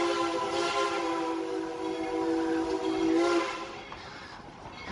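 Steam locomotive's whistle blowing one long, steady blast that cuts off suddenly about three seconds in, followed by the quieter rumble of the train rolling along.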